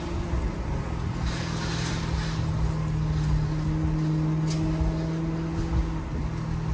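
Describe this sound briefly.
Maserati GranTurismo's V8 engine droning steadily at light cruise.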